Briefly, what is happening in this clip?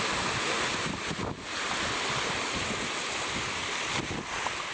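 Sea surf washing onto a beach.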